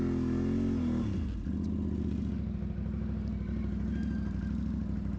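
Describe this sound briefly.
Can-Am ATV's V-twin engine revving up and down under load in deep snow, the pitch rising and easing off again and again, with brief drops in throttle.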